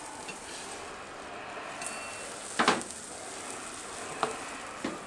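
Jianbing crepe sizzling on a hot round griddle as a steady hiss. Metal spatulas working under the crepe give a few sharp clicks against the griddle, the loudest a little under three seconds in and two smaller ones near the end.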